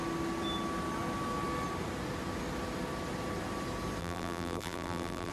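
Steady hum of industrial machinery running, with two sharp clacks, one just after the start and one about four and a half seconds in.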